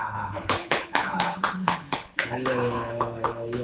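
A small group clapping hands at about five claps a second, starting about a second in, with voices over it.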